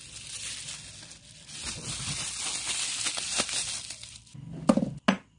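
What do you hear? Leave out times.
Bubble wrap crinkling and rustling as hands unwrap a Beyblade spinning top.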